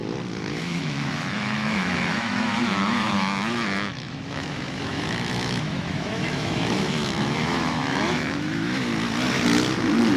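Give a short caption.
Several motocross dirt bike engines revving hard.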